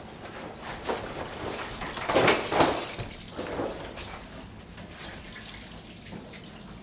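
Clothing rustling and small handling knocks, irregular and uneven. The loudest rustle comes about two and a half seconds in, and the sounds grow quieter toward the end.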